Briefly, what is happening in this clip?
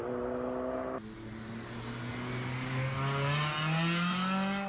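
Car engines running and being revved: the engine note rises and falls several times, with sudden changes between sections.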